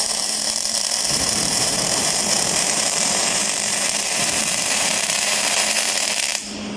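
MIG welding arc of an automatic circular-seam welder hissing steadily as it lays a bead around a flange on a steel tube. The arc cuts off suddenly near the end, leaving a low steady hum.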